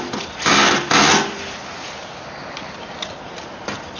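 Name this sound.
power tool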